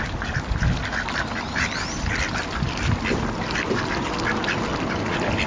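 Ducks quacking, with many short calls that come again and again and overlap.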